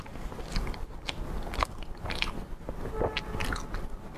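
Close-miked eating of a soft cream-filled bread loaf: wet chewing with many short, irregular clicks, and another bite taken near the end.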